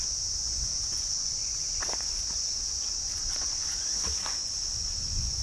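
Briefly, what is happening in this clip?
A steady high insect drone over a low wind rumble, with a few brief rustles from leafy plants being handled.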